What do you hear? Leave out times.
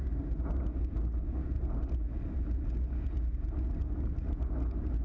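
Wind buffeting the microphone of a rig-mounted action camera on a windfoil board under way: a steady, low, uneven rumble.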